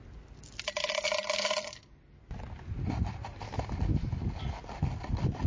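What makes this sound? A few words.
Mentos and cola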